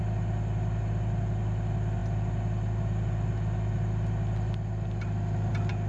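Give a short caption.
Bobcat mini excavator's diesel engine running steadily at a constant speed, with a few faint clicks.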